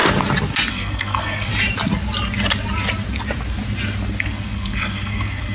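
Siberian husky chewing raw carrot: crisp crunches, several close together and loudest in the first second, then sparser ones.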